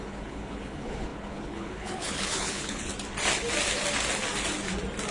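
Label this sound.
fabric rustling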